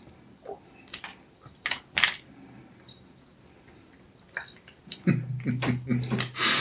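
A few scattered light clicks and crackles of crisp food being handled on a table, then a low voice murmuring for the last couple of seconds.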